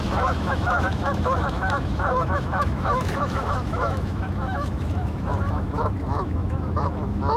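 A flock of gulls floating on the water, calling in a busy chatter of short, squawking calls, several a second. The calling thins out past the middle, with one louder call near the end.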